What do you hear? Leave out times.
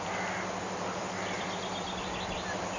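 Outdoor nature ambience.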